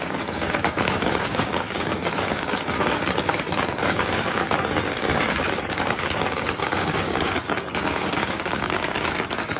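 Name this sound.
firecracker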